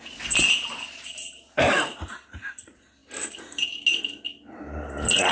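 Small bell on a cat's collar jingling in short bursts as the cat moves, with one brief knock on the floor just before two seconds in.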